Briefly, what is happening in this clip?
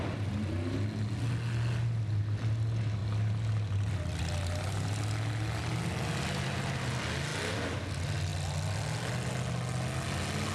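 Engines of several full-size demolition derby pickup trucks revving hard and unevenly, rising and falling as they accelerate through the mud.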